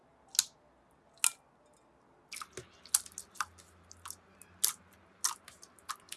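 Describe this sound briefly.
Hands pressing, poking and stretching slime, making a run of sticky pops and crackling clicks as air pockets burst.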